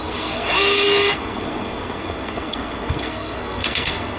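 DeWalt battery-powered cordless driver spinning briefly about half a second in, a short whir that rises in pitch, holds and cuts off, as it cracks loose a threadlocked screw. A few light clicks follow near the end.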